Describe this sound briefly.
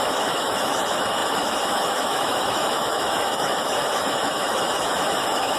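Steady rushing roar of jet aircraft in flight, heard from inside an aircraft, even and unbroken.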